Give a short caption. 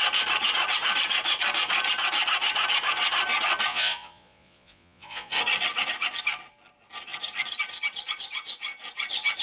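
Rough side of a flat file rasping back and forth across a brass hinge tube, smoothing the ragged slot between the hinge knuckles.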